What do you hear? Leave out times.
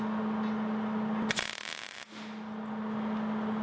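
Arc welding on square steel tubing.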